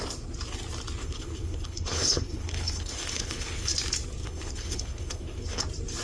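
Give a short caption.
Hands crushing and squeezing dyed baking soda blocks in a bowl: irregular soft, dusty crunches as the blocks break into powder.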